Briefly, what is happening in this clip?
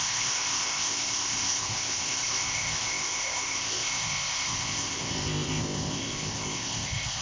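Handheld heat gun blowing with a steady hiss, drying freshly printed water-based ink on the shirts.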